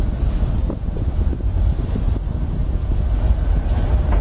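Wind buffeting the microphone over the steady low rumble of a passenger train running on the rails, heard from an open carriage window.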